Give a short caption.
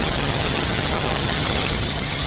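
Falcon 9 first stage's nine Merlin 1D engines during liftoff and early ascent.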